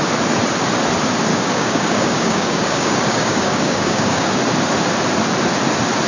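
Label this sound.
spillway water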